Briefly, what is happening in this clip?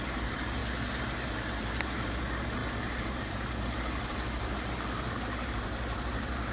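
A small motorboat's engine running steadily under way.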